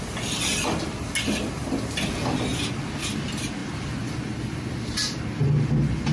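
Busy commercial kitchen background: a steady low hum, with scattered light clinks and knocks of dishes and utensils and a few heavier knocks about two-thirds of the way in.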